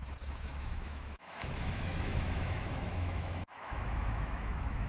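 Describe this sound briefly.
Ambient outdoor sound.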